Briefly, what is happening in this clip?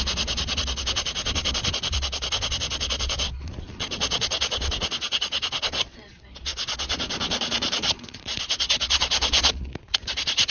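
Small piece of walrus ivory being filed by hand against a flat abrasive, a fast back-and-forth rasping hiss in long runs broken by several brief pauses.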